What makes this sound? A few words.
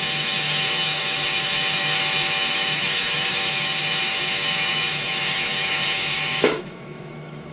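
TIG welder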